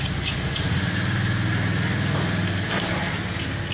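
A motor engine running with a steady low hum that swells through the middle and eases off near the end, with a few light clicks over it.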